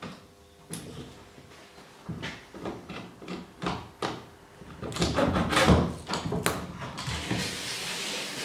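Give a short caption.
Metal F-clamps and bar clamps being loosened and lifted off a glued-up wooden window frame: irregular clunks and knocks of the clamps and their wooden pad blocks against the frame and the bench.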